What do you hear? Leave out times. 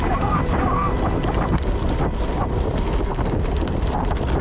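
Wind buffeting the microphone of a handlebar camera on a moving gravel bike, over the steady crunch of tyres rolling on a loose gravel track.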